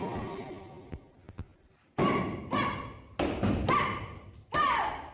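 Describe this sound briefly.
Kicks smacking a handheld taekwondo kick paddle, about seven sharp strikes in irregular quick succession, each echoing briefly, some with a short shout.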